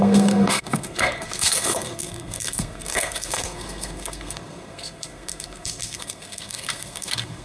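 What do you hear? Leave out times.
Garlic cloves being chopped and peeled with a knife on a wooden chopping board.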